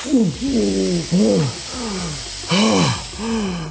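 A sudden burst of hiss, then a man's voice making a run of wordless, strained groans and gasps, each sliding up and then down in pitch.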